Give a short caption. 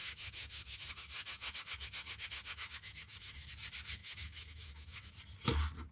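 Scouring sponge scrubbing soapy water-dispenser parts in a plastic tub.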